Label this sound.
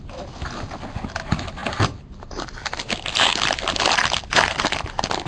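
card wrapper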